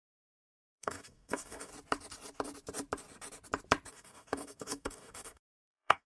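Typewriter keys striking, about ten keystrokes at an uneven pace of roughly two a second, then after a short pause two separate sharp clicks near the end.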